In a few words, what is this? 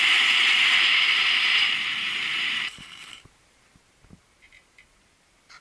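blowtorch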